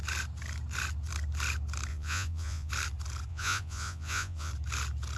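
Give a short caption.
Bow drill in use: a horseweed spindle spun back and forth on a Leyland cypress fireboard, scraping and squeaking with each bow stroke. It starts with a few light strokes.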